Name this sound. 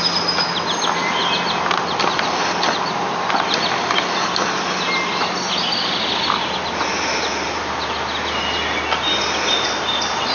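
chick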